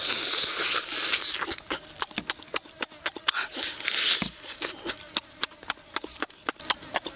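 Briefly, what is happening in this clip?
Close-up eating sounds: a person biting and chewing roast duck with his lips smacking, making many rapid irregular clicks.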